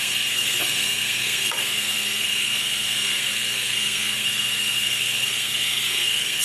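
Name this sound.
table saw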